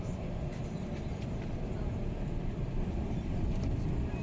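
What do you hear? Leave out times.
Moving metro train heard from inside the carriage.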